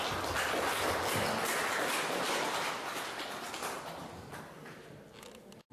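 Audience applauding, a dense spatter of hand claps that is loudest for the first three seconds and then dies away. The sound cuts out for an instant near the end.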